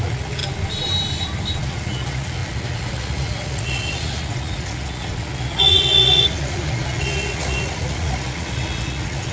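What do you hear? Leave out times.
Steady low rumble of road traffic.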